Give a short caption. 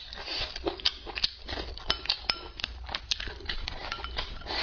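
Close-up eating sounds: chewing of stir-fried chili peppers and rice with many small wet clicks and crackles, and wooden chopsticks clicking against a ceramic rice bowl.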